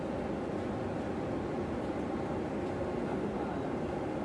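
Steady, loud drone of running fan and blower machinery in a mechanical equipment room: a continuous hum that neither starts nor stops.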